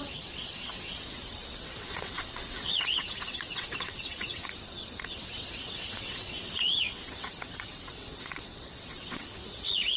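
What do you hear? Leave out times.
Outdoor ambience.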